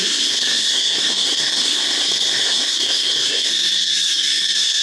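Steady chorus of forest insects, a constant high-pitched buzz that holds without a break, with a faint low murmur beneath it.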